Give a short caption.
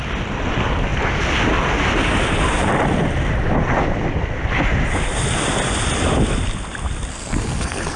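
Sea water splashing and rushing against a bodyboard and its board-mounted camera in the surf, with wind buffeting the microphone.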